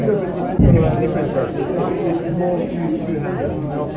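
Several people talking at once in small groups, a steady chatter of overlapping voices. A single low thump sounds just under a second in, the loudest moment.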